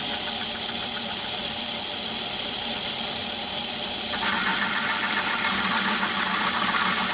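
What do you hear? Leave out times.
Myford ML7 lathe running steadily while a carbide-insert boring bar cuts inside the bore of a steel barrel weight, with a steady high whine over the machine hum.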